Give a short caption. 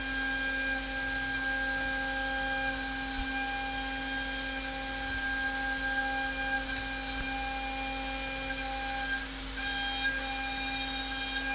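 Hermle five-axis CNC mill roughing aluminium: a steady milling tone made of several constant pitches over a hiss.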